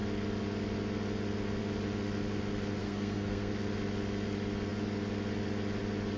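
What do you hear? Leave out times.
Paramotor engine and propeller running at a steady throttle in flight, a constant unchanging drone heard from on board.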